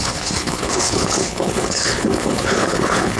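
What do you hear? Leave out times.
Whisk stirring thick cake batter in a bowl: faint, irregular soft taps and squelches.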